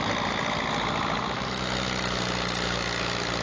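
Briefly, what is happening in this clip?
Diesel engines of vintage Fiat tractors running under load as they pull ploughs.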